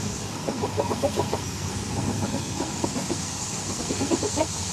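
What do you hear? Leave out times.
A bird calling: a run of short calls.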